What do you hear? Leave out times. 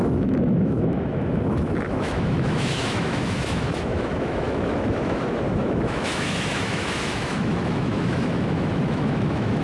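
Wind rushing and buffeting over the camera microphone during a tandem parachute descent under an open canopy, a steady low rumble with a few brief louder gusts of hiss.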